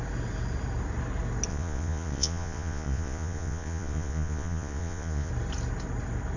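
Car running, heard from inside the cabin as a steady low engine hum, with a few faint clicks.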